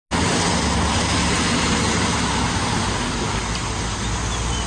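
After a second of silence, steady street noise of road traffic sets in, with a few faint bird chirps.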